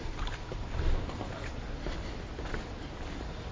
"Round Midnight Ferragosto walk back home in the time of COVID19": soundwalk.
Chapter CLXXX of Ascolto il tuo cuore, città. I listen to your heart, city
Friday, August 14th, 2021. More than one year and five months after emergency disposition due to the epidemic of COVID19.
Start at 11:46 p.m. end at 00:45 a.m. duration of recording 48’55”
As binaural recording is suggested headphones listening.
The entire path is associated with a synchronized GPS track recorded in the (kmz, kml, gpx) files downloadable here:
This path is the same as the second path of one year before, August 14th, 2020: